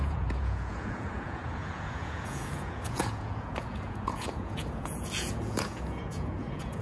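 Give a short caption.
Tennis rally: a ball struck by rackets in sharp pops.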